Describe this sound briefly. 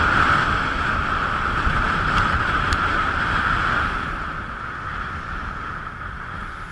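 Wind rushing over the camera's microphone, with skis sliding on packed snow, during a fast downhill ski run.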